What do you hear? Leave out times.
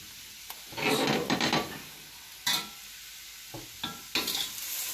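Spatula scraping and tapping against a stainless steel wok in irregular strokes as cooked mushrooms are scooped into a glass dish, with the hot pan sizzling between strokes.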